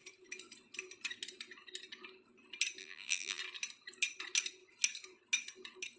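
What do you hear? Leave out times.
Metal spoon stirring sugar into water in a small glass bowl to dissolve it, clinking quickly and repeatedly against the glass.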